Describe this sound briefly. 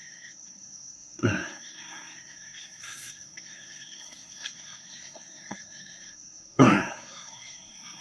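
Insects trilling on one steady high note.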